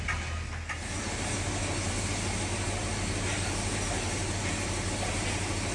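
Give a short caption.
Dry-dock work noise: machinery runs with a steady low drone under a string of sharp knocks.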